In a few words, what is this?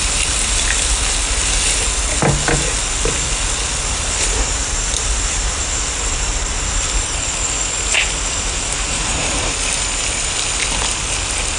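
frying food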